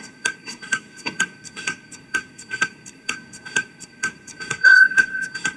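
Workout interval timer ticking about twice a second, then two loud high beeps a second apart near the end. The beeps are a countdown to the start of a sprint interval.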